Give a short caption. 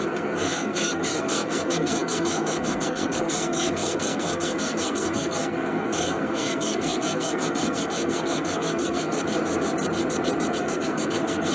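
Hand-sanding a steel knife blade clamped in a vise: a block rubbed rapidly back and forth along the blade, a fast, even scratching.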